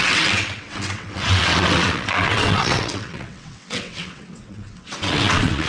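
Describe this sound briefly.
Renogy 200 W folding solar suitcase being opened out and stood up on a plastic folding table: about four bursts of scraping and rattling from its frame and legs, over a low steady hum.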